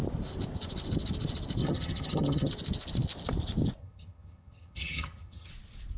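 Dry branches of a fallen tree rustling, scraping and snapping as they are handled and dragged, with one sharp crack about three and a half seconds in. The sound drops away abruptly about four seconds in.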